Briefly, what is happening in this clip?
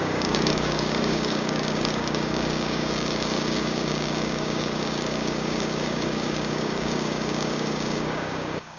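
Wire-feed (MIG) welder crackling and sizzling as it lays welds on steel drum halves, over the steady hum of the machine.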